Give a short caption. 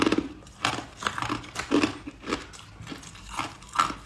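Hard white ice cubes being bitten and chewed close to the microphone.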